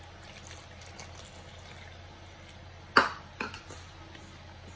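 Water poured from a cup into flour in a stainless steel bowl and worked in by hand. Two sharp knocks come a little after three seconds in, over a steady low hum.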